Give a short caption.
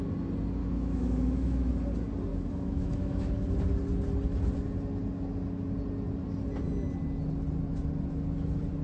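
Scania K230UB bus's five-cylinder diesel engine and drivetrain running as the bus drives, heard from inside the passenger cabin as a low rumble with a steady hum.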